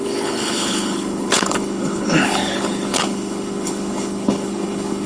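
Steady low machine hum made of several fixed tones, broken by three sharp clicks or knocks. The loudest comes about one and a half seconds in, the others about three and four and a half seconds in.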